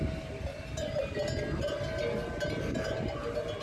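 Livestock bells clanking and ringing irregularly, over a low rumble.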